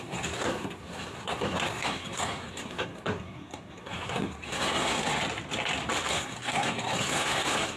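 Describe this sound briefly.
Paper and card being handled: scattered light rustles and taps.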